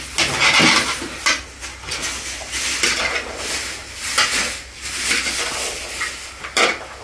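Dried red beans scooped with a metal spoon from a metal bowl and tipped into plastic bags: beans rattling and the spoon scraping the bowl, with plastic bags rustling and a few sharp clicks.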